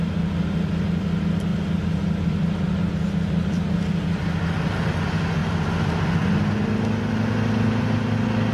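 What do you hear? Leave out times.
A boat engine droning steadily under the open deck.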